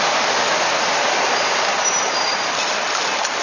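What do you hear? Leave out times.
Steady outdoor hiss.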